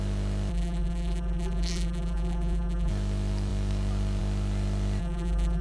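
Steady low electrical hum with a flat hiss, and a faint click about one and a half seconds in.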